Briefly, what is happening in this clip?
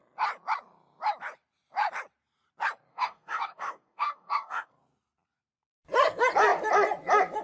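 Dog barking in quick runs of short barks, with brief pauses between the runs.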